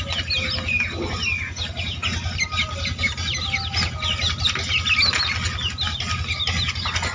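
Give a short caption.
A brood of black francolin chicks peeping without pause: many high, short, falling cheeps overlapping, over a steady low hum.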